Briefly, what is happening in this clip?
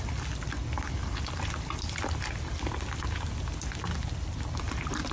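Hands squishing and kneading sticky slime, giving irregular wet pops and clicks as air pockets burst.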